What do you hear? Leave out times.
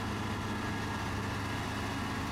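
Heavy diesel engine of earthmoving machinery running steadily.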